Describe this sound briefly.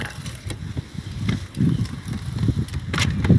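Handling noise from a phone camera being carried outdoors: irregular clicks and knocks throughout.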